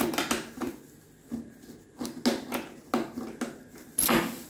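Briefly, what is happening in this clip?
Key being slid into and turned in a scooter's ignition lock: a scattering of small metallic clicks and rattles.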